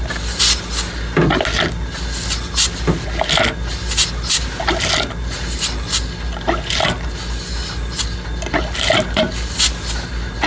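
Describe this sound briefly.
Brass push-pull hand pump being worked by hand on a heating-oil line, drawing oil and air out of the line and squirting it through its outlet tube into a cup of frothy oil.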